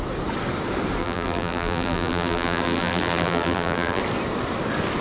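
Ocean surf breaking and washing close around, mixed with wind buffeting the microphone: a loud, steady rush of water and wind.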